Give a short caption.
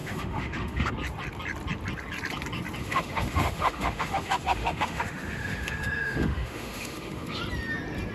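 A flock of mallards and white domestic ducks quacking as they crowd together in the shallows.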